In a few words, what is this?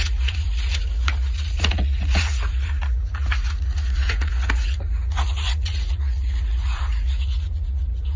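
paper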